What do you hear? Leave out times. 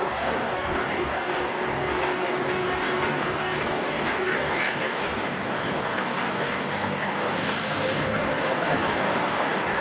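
Tatra 815 UDS-114 telescopic excavator working: its diesel engine runs steadily under hydraulic load, with a faint whine that comes and goes as the boom digs soil and swings to load the tipper.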